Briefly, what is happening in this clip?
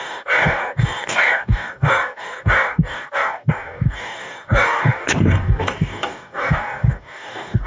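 A person breathing fast and hard in short panting puffs.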